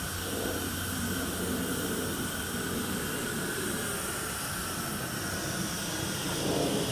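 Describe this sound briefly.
Home-built mill steam engine (3-inch bore, 4-inch stroke) running on steam from a small boiler.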